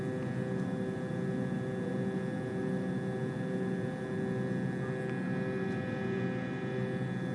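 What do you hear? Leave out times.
Jet airliner's engines heard from inside the passenger cabin in flight after takeoff: a loud, steady drone with several steady whining tones over a low rumble.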